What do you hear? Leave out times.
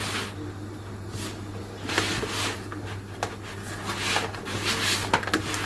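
Flour and sticky yeast dough being stirred in a large plastic bowl with a metal utensil: repeated rustling, scraping strokes, with a few sharp clicks of metal against the bowl.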